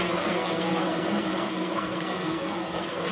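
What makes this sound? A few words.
model boat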